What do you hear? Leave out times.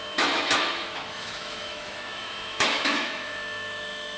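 Automotech two-post vehicle lift raising a vehicle.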